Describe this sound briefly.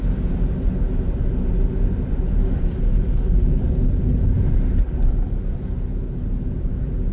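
Car driving on city streets, heard from inside the cabin: a steady low rumble of engine and road noise.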